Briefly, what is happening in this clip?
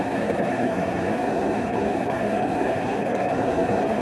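Steady room noise: an even hiss with a low hum, unchanging throughout, with no distinct handling sounds standing out.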